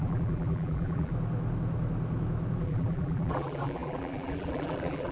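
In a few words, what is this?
engine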